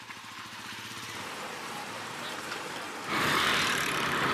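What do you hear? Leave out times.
Motorcycle taxi running along a rough dirt road, heard from the pillion seat: steady engine and road noise. It is a run of short clips that cut abruptly from one to the next, with the level jumping up and down at each cut.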